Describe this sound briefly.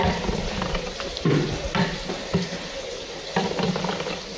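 A ladle clinks and scrapes irregularly against a steel cooking pot as chopped moringa (sohanjna) is stirred over a wood fire, over a faint steady sizzle.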